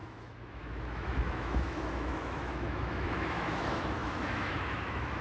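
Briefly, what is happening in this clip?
Steady road traffic noise, with a few short low thumps.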